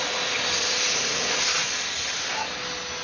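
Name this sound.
wet vac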